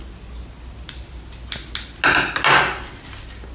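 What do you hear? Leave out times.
Paper being handled and cut with scissors, heard as a few short rustling snips.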